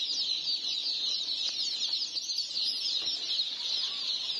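A crowd of day-old chicks peeping nonstop in plastic crates: a dense chorus of high, short, falling cheeps.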